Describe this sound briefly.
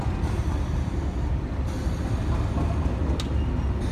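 Diesel shunting locomotive's engine running with a steady low rumble as it eases up to a carriage.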